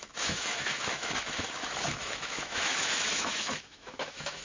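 Packing paper rustling and crinkling as it is handled and pulled out of a gift box. The rustling comes in irregular crackles, louder for about a second around three seconds in.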